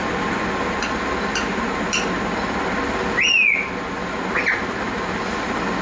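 Small green pet parakeet calling from its cage: a couple of short chirps, then one louder rising-and-falling call about three and a half seconds in, and a shorter falling call about a second later.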